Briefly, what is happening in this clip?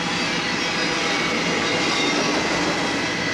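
Double-stack intermodal well cars loaded with containers rolling past, a steady rumble of steel wheels on rail with faint high squeal tones from the wheels.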